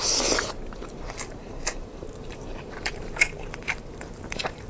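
A person biting into a piece of food with a short crunch about half a second in, then chewing with scattered faint clicks, close on a clip-on microphone.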